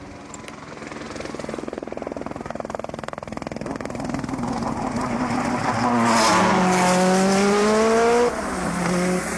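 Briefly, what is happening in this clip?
Peugeot 208 T16 Pikes Peak race car's twin-turbo V6 revving hard up and down through the gears.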